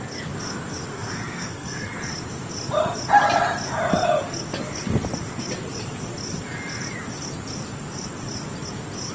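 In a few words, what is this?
insect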